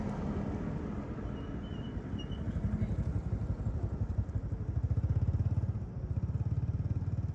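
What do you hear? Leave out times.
Road traffic going by: a steady low rumble.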